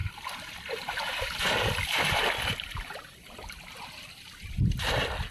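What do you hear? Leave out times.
Shallow water splashing and sloshing in irregular bursts as people wade through it carrying bamboo polo fish traps.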